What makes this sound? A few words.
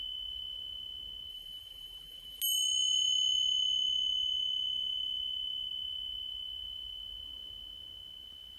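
meditation bell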